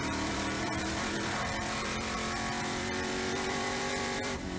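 TA2 race car's V8 heard from inside the cockpit at full throttle, pulling up through the revs from about 4,400 to about 5,900 rpm with the pitch climbing steadily. The note breaks off and changes near the end.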